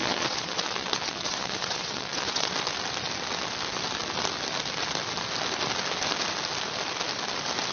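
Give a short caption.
Heavy rain falling steadily on a flooded street, a dense even hiss of drops.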